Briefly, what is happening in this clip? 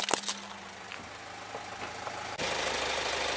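Car engine idling while the tyre rolls over plastic toys.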